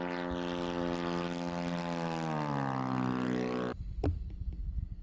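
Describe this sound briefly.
RQ-7 Shadow unmanned aircraft's Wankel rotary engine and propeller flying close by.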